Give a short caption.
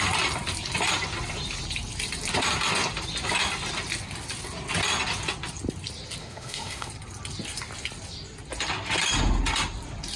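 Iron hand pump being worked, water gushing from the spout and splashing onto feet and wet concrete.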